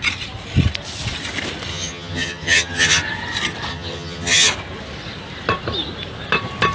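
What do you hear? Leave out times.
Bricklaying: a trowel scraping mortar and tapping bricks into place on a fresh course of brick, a string of short scrapes and knocks.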